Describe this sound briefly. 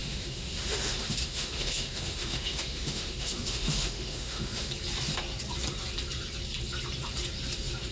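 Scattered light clicks and small knocks at irregular moments over a steady low hum and rumble.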